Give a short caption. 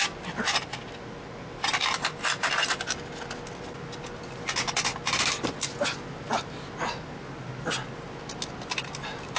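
Hammer blows on a screwdriver driven into the seam of a Panasonic Ni-MH charger's plastic case, prying open a sealed case that resists.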